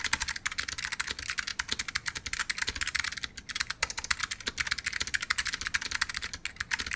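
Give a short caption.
Steady, fast typing on clicky mechanical keyboards, a dense stream of sharp key clicks.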